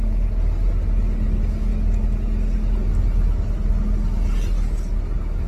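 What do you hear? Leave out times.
Car driving along a road, heard from inside the cabin: a steady low engine and road rumble.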